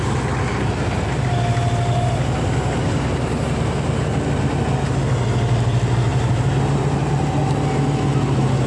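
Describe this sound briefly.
Crawler bulldozer's diesel engine running steadily as the machine climbs a dirt ramp onto a lowbed truck trailer, with a faint high whine coming and going.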